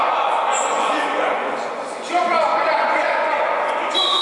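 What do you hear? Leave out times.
Indistinct shouts and calls of futsal players echoing in an indoor sports hall, with the thuds of the ball being kicked and striking the hard court.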